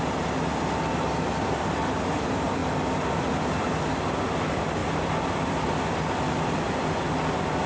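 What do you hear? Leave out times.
Steady drone of a car ferry under way: a low engine and machinery hum with a faint higher steady tone, over an even rush of noise.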